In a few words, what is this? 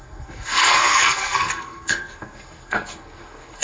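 hammer and anvil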